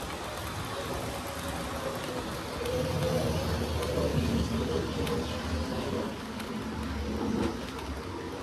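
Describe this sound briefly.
Tri-ang Hornby 00 scale model trains running on the layout, among them a Bo-Bo electric locomotive hauling illuminated coaches: small electric motors whine, with the pitch wavering, over a rumble of wheels on the track.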